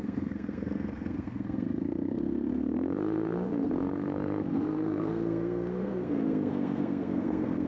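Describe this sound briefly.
A GIO dirt bike's engine running as the bike is ridden over rough ground, with some clatter.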